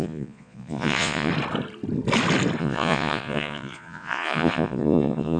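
Small waves lapping and splashing at the water's edge in repeated surges, about one every second or so.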